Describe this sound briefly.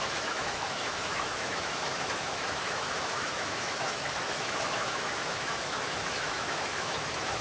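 Heavy rain falling steadily, a dense, even hiss of drops.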